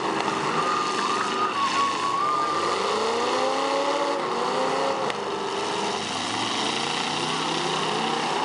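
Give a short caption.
Several demolition derby cars' engines revving up and falling back over and over as they manoeuvre and ram each other, their pitches overlapping.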